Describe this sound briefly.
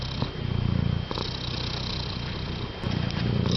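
A domestic cat purring steadily.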